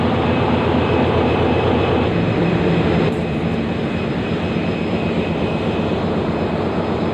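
Steady drone of a ship's engine room, with diesel machinery and electric pump motors running and a low steady hum. The noise shifts and drops a little about three seconds in.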